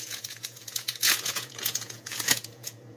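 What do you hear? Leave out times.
Foil Pokémon booster pack wrapper being torn open and crinkled by hand: an irregular run of sharp crackles.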